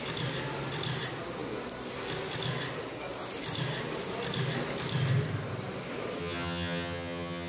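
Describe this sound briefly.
Electric on-road RC race cars whining as they lap the track, the pitch rising and falling as they pass, with voices in the hall underneath.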